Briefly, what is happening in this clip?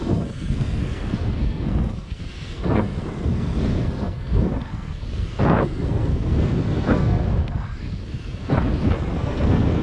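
Wind buffeting a helmet camera's microphone with a heavy low rumble, as skis hiss and scrape over wind-crusted snow in irregular swooshes through the turns.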